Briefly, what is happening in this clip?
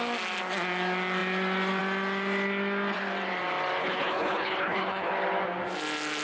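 Historic single-seater racing car engines at full throttle.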